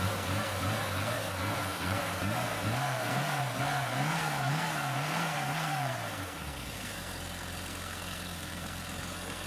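Car engine revved in quick repeated blips, its pitch rising and falling about twice a second, then settling into a steady idle about six seconds in and beginning to fade near the end.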